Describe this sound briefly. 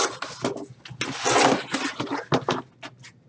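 Cardboard packaging being handled: a flat cardboard sheet and the box's cardboard insert scraping and rustling in several irregular bursts as they are shifted and lifted out of a shipping box.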